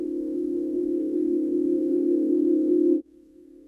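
A low, steady droning tone of a few notes held together, growing louder, then cut off abruptly about three seconds in before coming back quietly and swelling again.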